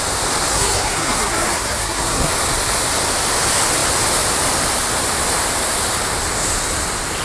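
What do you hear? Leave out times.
Ocean surf breaking and washing over coastal rocks close by: a continuous rush of whitewater that swells and eases a little without pause.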